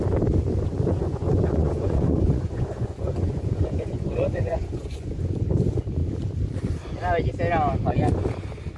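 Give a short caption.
Wind buffeting the phone's microphone in uneven gusts, a low rumbling rush that is strongest through the first two-thirds and eases off later.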